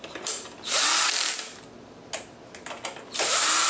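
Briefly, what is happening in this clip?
DeWalt cordless power screwdriver with a hex socket, driving 10 mm hex bolts into a motorcycle's rear crossbar.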